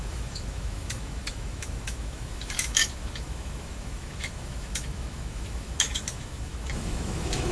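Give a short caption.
Scattered small sharp clicks and ticks from hands working a small plastic winter fishing rod and its reel and line.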